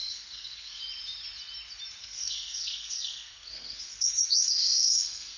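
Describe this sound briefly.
Wild birds singing over the murmur of a stream.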